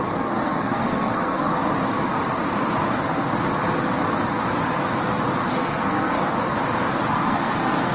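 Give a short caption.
Steady distant road-traffic rumble with a faint steady hum in it.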